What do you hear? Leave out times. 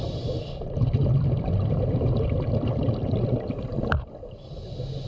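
Scuba diver breathing through a regulator underwater.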